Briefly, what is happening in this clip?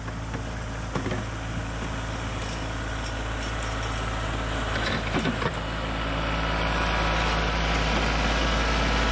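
Kioti CK4010 compact tractor's diesel engine running steadily, fading as the tractor moves away and growing louder again as it comes back.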